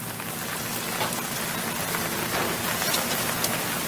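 Burgers and hot dogs sizzling on a gas grill: a steady, crackling sizzle.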